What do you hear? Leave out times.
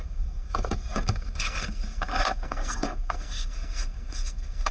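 Handling of cooking gear and food packaging: a run of small knocks and clicks with some crinkling, a few of them sharp.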